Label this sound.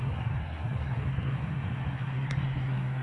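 engine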